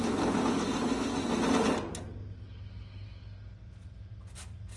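A motor-driven machine runs with a loud, busy mechanical buzz and cuts off abruptly about two seconds in, leaving a low steady hum and a couple of sharp clicks near the end.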